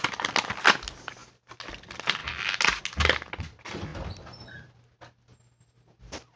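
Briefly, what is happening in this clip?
Plastic action-figure packaging crinkling and rustling as the box is unpacked, in two long crackly bursts.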